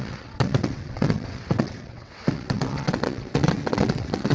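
Fireworks display: aerial shells bursting in rapid succession with crackling. The bangs thin out briefly about two seconds in, then come thicker again towards the end.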